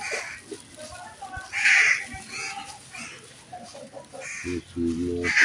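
Bird calls: a few short, harsh caws spaced a couple of seconds apart, the loudest about one and a half seconds in.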